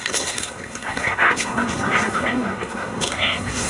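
A dog biting and gnawing on a wooden stick in a tug: irregular sharp clicks and crunches of teeth on wood, with one louder sound about one and a half seconds in.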